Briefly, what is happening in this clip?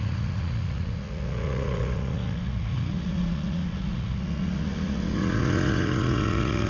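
Yamaha MT-07's parallel-twin engine with an Akrapovic titanium exhaust, pulling in fourth gear: its note eases and picks up again.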